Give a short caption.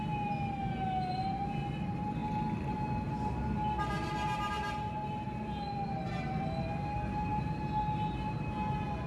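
Heavy city traffic rumbling.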